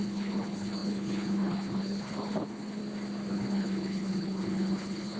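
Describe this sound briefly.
Towing boat's engine running steadily at a constant pitch, over the rush of its churning wake.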